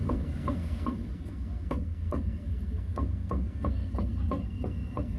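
Cleaver chopping roast meat into slices on a thick wooden chopping block: about fourteen sharp knocks at a steady pace of two to three a second, over a low rumble.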